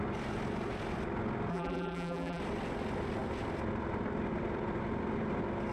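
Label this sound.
grinder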